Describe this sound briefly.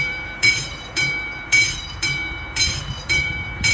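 Level-crossing warning bell.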